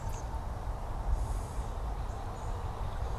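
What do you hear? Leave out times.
Outdoor ambience: a steady low rumble, like wind on the microphone.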